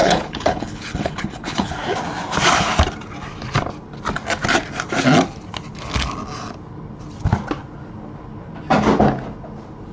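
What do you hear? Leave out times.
Trading-card pack wrappers from a 2021 Bowman Mega Box being torn open and crinkled by gloved hands, with the box and cards handled in between.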